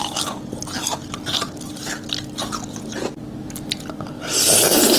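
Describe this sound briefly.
Close-miked crunching and chewing of sugary candies, including sugar-crusted amber candy (kohakutou): many sharp, crackly bites and chews, with a few louder crunching bursts.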